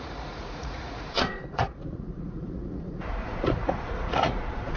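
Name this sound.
frying pan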